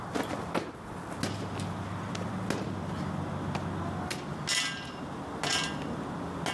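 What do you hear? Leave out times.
A cloth bag being swung and slammed repeatedly against hard surfaces such as a tree trunk: about a dozen sharp whacks at irregular intervals.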